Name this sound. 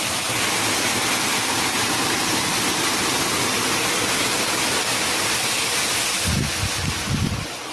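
frying vegetables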